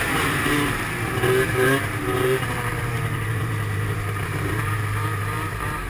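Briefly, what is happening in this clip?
Snowmobile's two-stroke engine revving high.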